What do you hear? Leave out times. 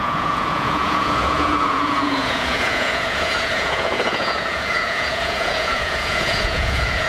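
A passing train: a loud, steady rumble with the clickety-clack of wheels on the rails.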